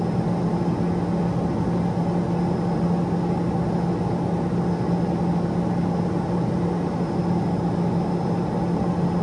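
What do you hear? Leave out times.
Cessna P210 Silver Eagle's Rolls-Royce (Allison) 250 turboprop and propeller running steadily in flight, heard inside the cockpit: an even drone with a strong low hum and a faint high turbine whine.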